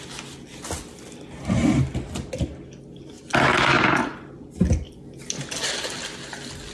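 Handling and clatter of plastic food containers and lids on a table, with a loud crinkly burst about three and a half seconds in and a shorter knock about a second later.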